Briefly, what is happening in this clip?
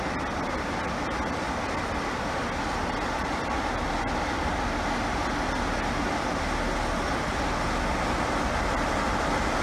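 Two Class 47 diesel locomotives.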